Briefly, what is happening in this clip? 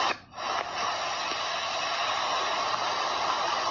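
Flash-flood torrent rushing down a street.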